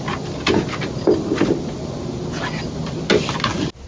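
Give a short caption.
A black Labrador retriever mouthing and pawing a stick on a wooden deck.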